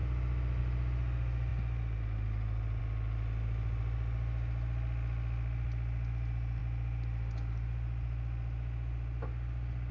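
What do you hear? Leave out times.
The tow vehicle's engine runs steadily.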